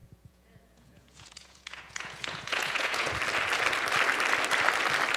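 A congregation applauding: a few scattered claps at first, swelling into full applause from about one and a half seconds in.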